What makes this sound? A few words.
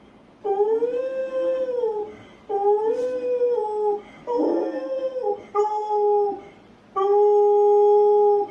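dog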